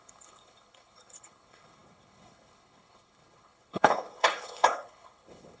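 Vegetable stock being poured faintly into a cast-iron soup pot. About four seconds in come three sharp clinks of kitchenware being knocked or set down, in quick succession.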